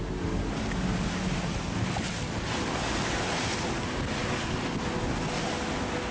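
Sailing yacht under way in rough water: waves rushing and splashing along the hull and wind buffeting the microphone. The spray swells to a louder rush around the middle.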